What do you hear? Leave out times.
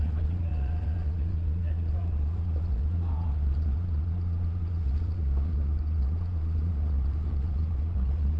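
Steady low rumble of a vehicle driving along a road, heard from inside the moving vehicle.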